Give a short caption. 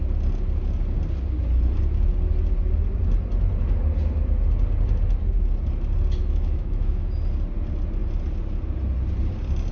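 A Volvo B7TL double-decker bus heard from inside the saloon while on the move. Its six-cylinder diesel gives a steady low rumble with a faint whine that rises and falls, and there are a few brief rattles.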